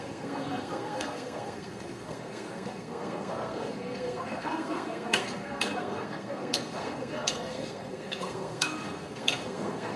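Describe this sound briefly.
Metal spatula stir-frying noodles in a steel wok, scraping the pan.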